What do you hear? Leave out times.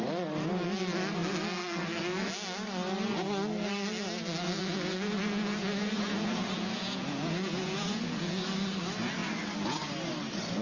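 Several 125cc motocross bikes racing past, their engines revving up and falling back in overlapping waves as riders open and close the throttle, over a steady low engine drone.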